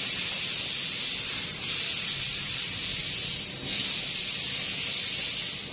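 CNC laser cutting machine cutting a steel speaker grille, giving a loud, steady hiss of gas that breaks off briefly about every two seconds.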